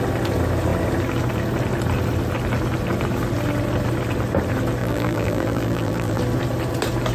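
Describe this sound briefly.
A pot of chicken and vegetable broth boiling, a steady bubbling.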